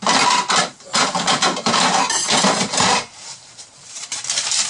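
Metal cutlery and kitchen utensils clattering as someone rummages for a knife: a dense run of clinks and knocks for about three seconds, then a few quieter clicks.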